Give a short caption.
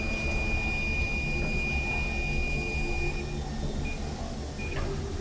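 Electrocardiograph machine beeping.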